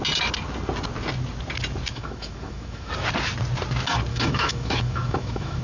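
Scattered light metallic clicks and taps of a hand tool and bolts on a bicycle's rear axle as a rear rack strut is fitted, the sharpest about four seconds in, over a low steady hum.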